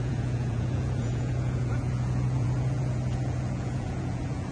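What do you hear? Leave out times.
Steady low drone of large barn ventilation fans running, a constant hum over an even whooshing noise.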